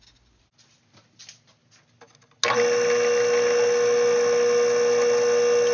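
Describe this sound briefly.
ShopMaster benchtop bandsaw running in two separate stretches with a silent gap between: a steady motor hum first.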